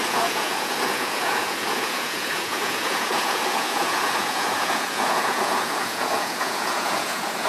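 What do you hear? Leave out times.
Waterfall rushing.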